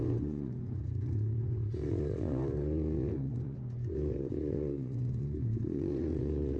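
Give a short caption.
SSR 125 pit bike's single-cylinder four-stroke engine running under way, its revs climbing and falling over and over as the throttle is opened and rolled off.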